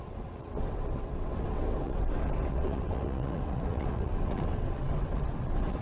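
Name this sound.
car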